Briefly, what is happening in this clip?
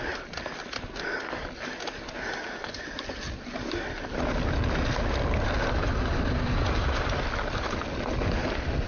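Mountain bike riding over a dry dirt and gravel trail.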